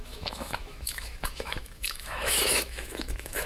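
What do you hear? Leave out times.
Close-up eating sounds as a pig's trotter is bitten, torn and chewed, with many short clicks and mouth smacks at an irregular pace throughout.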